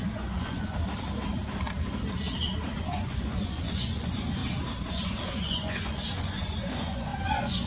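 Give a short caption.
Outdoor ambience: a steady, high-pitched insect drone.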